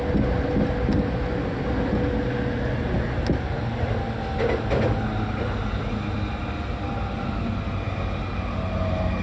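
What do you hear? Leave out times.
Tokyo Waterfront Area Rapid Transit 70-000 series electric train running on elevated track, heard from inside the passenger car: steady running noise with a motor whine slowly falling in pitch and a few short knocks.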